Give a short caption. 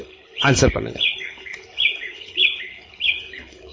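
A small bird chirping in the background: four short, high, slightly falling calls in quick succession.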